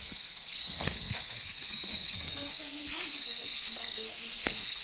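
A chorus of night insects trilling steadily at a high pitch, with a few faint clicks near the end.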